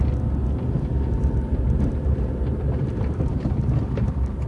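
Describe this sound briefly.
A car driving slowly on a rough forest road: a steady low rumble of engine and tyres, with a faint engine hum. A few sharp knocks stand out.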